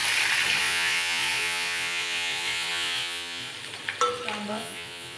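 Hot oil with mustard seeds and cumin sizzling loudly in a steel kadhai as chopped onion and curry leaves are dropped in. The sizzle starts suddenly and slowly dies down as the oil cools around the onion.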